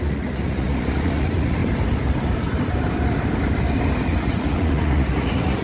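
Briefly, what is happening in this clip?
Steady low rumble of distant engines, with faint short tones now and then.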